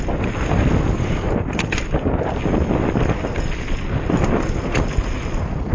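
Hardtail mountain bike descending a dirt trail at speed: wind buffeting the microphone over tyre noise on the dirt, with frequent short rattles and knocks as the bike goes over bumps.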